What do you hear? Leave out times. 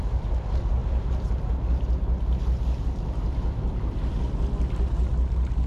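Steady low rumble of wind buffeting the microphone on an open fishing boat, with the hiss of sea water washing along the hull as the net is paid out over the side.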